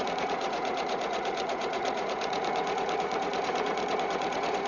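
Electric sewing machine stitching a seam at a steady speed, a fast, even run of needle strokes.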